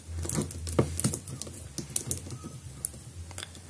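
Light clicks and taps of a large jointed plastic robot action figure being handled and posed, its limbs and hard plastic parts knocking together, a few irregular clicks a second.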